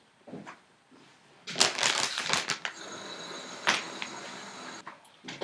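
A plastic marshmallow bag crinkling loudly for about a second, followed by a steady hiss with a sharp click in the middle.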